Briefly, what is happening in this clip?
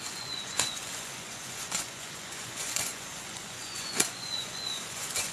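Hand sickle cutting and pulling dry grass.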